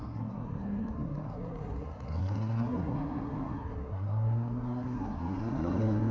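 Off-road vehicle engines revving under load to drag a stuck 4x4 through deep mud, the pitch climbing several times over a steady engine drone.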